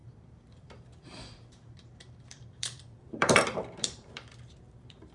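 Scattered clicks, taps and knocks of a plastic frying-pan handle and an epoxy syringe being handled on a wooden table while epoxy is squeezed into the handle. There is a short rustle about a second in and a cluster of louder clicks and knocks around the middle.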